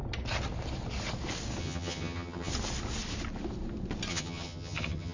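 Soft rustling and scattered clicks over a low steady hum, with a few sharper clicks about three and a half to four and a half seconds in.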